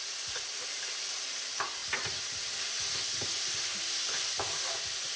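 Diced vegetables sizzling in hot oil in a frying pan, with a spatula stirring and scraping against the pan a few times.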